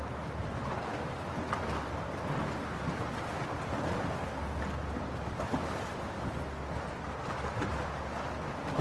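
Inflatable boat under way, its motor running steadily, with water splashing against the hull and wind buffeting the microphone.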